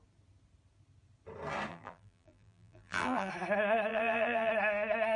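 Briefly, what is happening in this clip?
A young man's voice.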